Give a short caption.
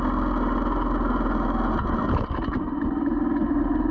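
Kubota L3200 tractor's three-cylinder diesel engine running steadily while the front loader is worked.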